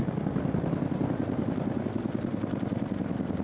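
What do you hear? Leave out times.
Rapid automatic gunfire in bursts on a firing range.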